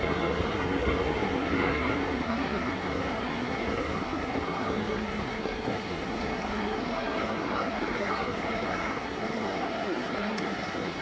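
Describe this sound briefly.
Jet airliner's engines.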